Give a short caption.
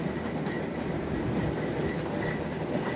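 Truck-mounted borewell drilling rig at work: its engine running steadily while the drill pipe turns down into the ground, with a constant clatter and irregular metallic clanks from the rig.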